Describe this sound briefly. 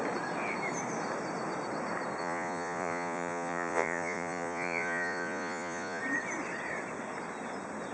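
Outdoor ambience: scattered songbird chirps over a steady background wash of noise.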